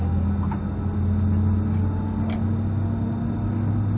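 Steady low drone inside the cabin of an Airbus A320 moving on the ground, with two deep hum tones, the upper one rising slightly in pitch.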